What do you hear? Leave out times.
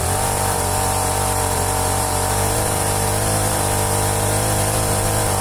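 Predator small single-cylinder overhead-valve engine, running with no head gasket and so on raised compression, being started with a cordless drill spinning the flywheel nut.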